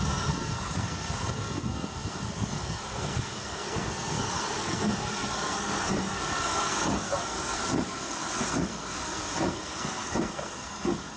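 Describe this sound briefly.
British Railways Standard 4 Class 2-6-4 tank steam locomotive working a train of coaches past, with a steady hiss of steam.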